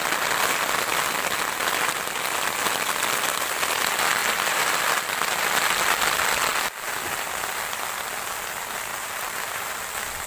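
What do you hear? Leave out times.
Steady rain, a dense even hiss.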